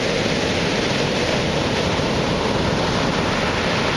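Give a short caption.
Heavy storm surf, 7 to 10 foot waves thrown up by a distant hurricane, breaking in and around a pier's pilings.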